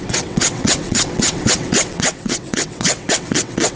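Nail file rasping back and forth across the tip of a fingernail in short, even strokes, about four a second, filing off the overhanging edge of a freshly applied nail wrap.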